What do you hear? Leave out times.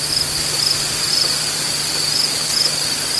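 Crickets chirping in a steady, evenly repeated rhythm.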